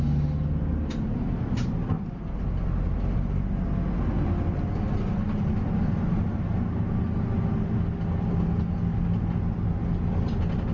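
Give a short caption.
Diesel city bus engine running as the bus drives along, heard from inside the cabin, with occasional clicks and rattles.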